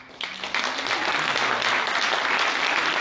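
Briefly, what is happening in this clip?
Audience applauding.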